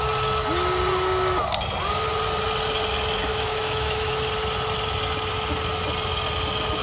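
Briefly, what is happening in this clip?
Small electric motors of a toy RC excavator whining as the boom and bucket move, in several runs that start and stop.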